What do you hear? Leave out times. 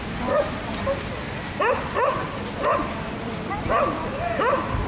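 A small dog yipping: seven or so short, high barks at irregular intervals.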